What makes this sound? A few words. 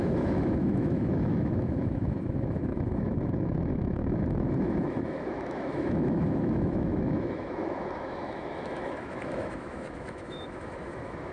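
wind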